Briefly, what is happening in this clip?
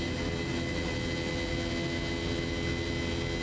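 Boeing 717's rear-mounted Rolls-Royce BR715 turbofan, heard from the cabin right beside it, running with a low hum.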